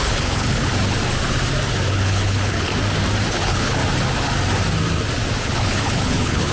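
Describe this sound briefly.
Heavy rain falling steadily, a dense, even rushing noise with a low rumble underneath.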